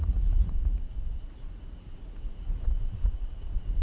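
Wind buffeting the microphone: a loud, uneven low rumble that eases off a little past the middle.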